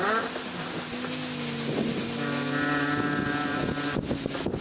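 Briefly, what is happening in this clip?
A 2006 Mini Cooper S JCW's supercharged four-cylinder engine at race pace, heard from inside the stripped cabin. It climbs in pitch as it pulls through third and fourth gear, and drops at gear changes and lifts several times.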